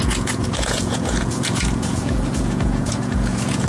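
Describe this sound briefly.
Clear plastic hook packet crinkling and clicking as it is handled.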